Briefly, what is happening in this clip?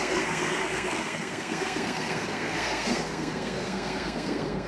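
Motorboat engines running with water rushing and slapping against the hull.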